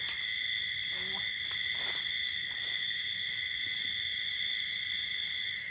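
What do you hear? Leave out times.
Steady, high-pitched drone of cicadas, several layered tones at once, each cutting out briefly now and then before starting again.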